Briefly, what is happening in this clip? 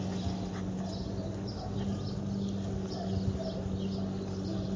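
Young puppies squeaking and yapping around a person's feet as they nip at shoes and trousers.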